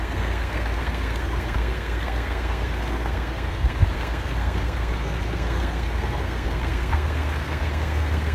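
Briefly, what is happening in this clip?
Creek water running steadily, an even rushing noise.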